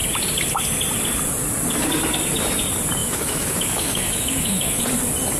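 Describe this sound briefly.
Forest ambience: a steady high insect buzz with short, scattered bird chirps.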